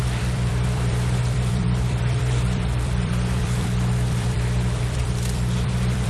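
Outboard motor of a Zodiac inflatable boat running steadily, a constant low hum.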